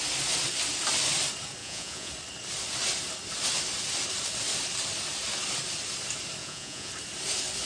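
Food frying in a pan, a steady sizzling hiss that swells a few times.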